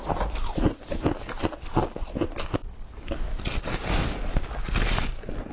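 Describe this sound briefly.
Chunks of soft freezer frost being bitten and chewed close to the microphone: a dense, continuous run of crackling crunches.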